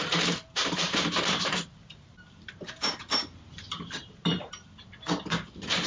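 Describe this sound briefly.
Ice cubes clattering into a glass and glassware clinking on a metal serving tray as a scotch on the rocks is made.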